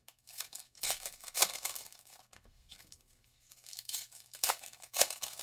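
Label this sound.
card pack wrapper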